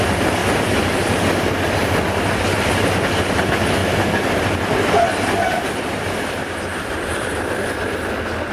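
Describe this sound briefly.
Passenger train running at speed, heard from an open carriage window.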